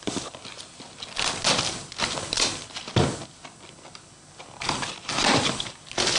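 Foil trading-card packs crinkling and rustling as they are handled and shuffled on a mat, in short scattered bursts that thicken into a denser run near the end.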